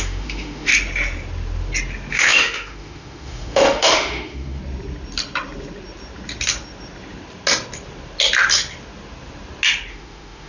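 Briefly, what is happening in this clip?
Hen's eggs cracked one after another: sharp taps of shell against a bowl and light clinks of shells dropped into a glass bowl, coming in short clusters with quiet gaps between.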